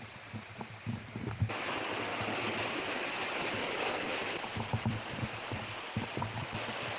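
Running water of a mountain stream and waterfall, a steady rushing hiss that jumps louder about two seconds in, with irregular low thumps throughout.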